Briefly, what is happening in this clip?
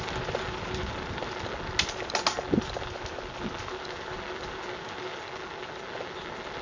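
Bicycle rolling fast along a concrete trail: steady tyre noise and frame rattle.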